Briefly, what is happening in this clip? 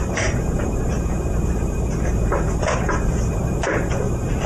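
Plastic flap of a dog door knocking against its frame as a kitten paws and pushes at it: about six irregular taps.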